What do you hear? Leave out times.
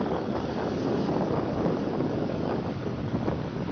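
Wind rushing and buffeting over a phone microphone on a moving motorcycle, loudly and unevenly, with the motorcycle's engine and passing road traffic mixed in beneath.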